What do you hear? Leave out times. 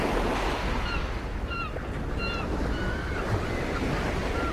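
Sea waves washing onto a stony beach below a cliff, with three larger surges rising and falling over the steady wash. A bird chirps throughout in quick runs of short high notes.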